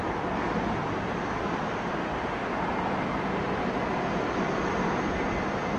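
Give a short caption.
Airbus A330-200's two Pratt & Whitney PW4168A turbofans running at taxi power: a steady jet rush that slowly grows louder.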